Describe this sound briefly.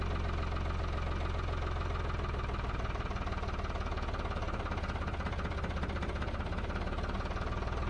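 Ford 3000 tractor's three-cylinder engine running steadily as the tractor is driven, a loud, even rumble.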